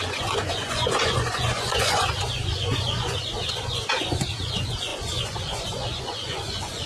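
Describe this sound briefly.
Sharp clicks and knocks of hands handling a cardboard box and a power adapter's cable.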